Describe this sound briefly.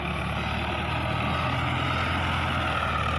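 A 1968 Russian tractor's diesel engine labours under load as the tractor pushes a front blade and drags a rear leveller through loose sand in low gear.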